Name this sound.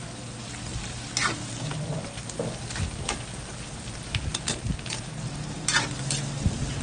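stir-frying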